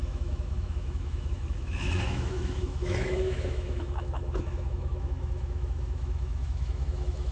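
Chevrolet Trailblazer SS's 6.0 L LS2 V8 idling through an aftermarket exhaust, a loud, steady low rumble from the tailpipe.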